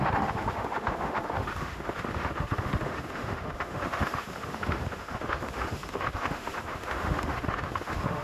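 Strong wind buffeting the microphone on the open deck of a boat, gusting unevenly over the sound of a choppy sea.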